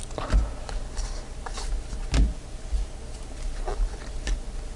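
Baseball trading cards handled in a stack, each card slid off and tucked behind the others: scattered soft clicks and rustles, the sharpest snap about two and a half seconds in.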